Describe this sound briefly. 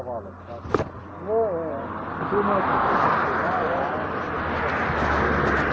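Cars passing on a street, heard through a played-back recording: a swell of tyre and engine noise rises and fades, with faint voices and scattered clicks.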